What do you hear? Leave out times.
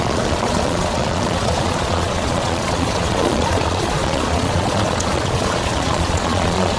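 Small rock waterfall spilling steadily into a koi pond, an even trickling flow of water.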